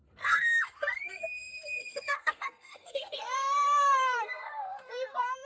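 Children screaming: a sharp shriek about half a second in, a long, very high, steady scream, then a lower drawn-out cry, and several quick squeals near the end.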